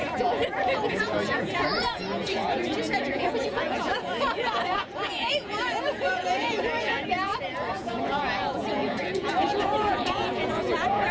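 Chatter of several spectators talking at once around the microphone, voices overlapping without a break.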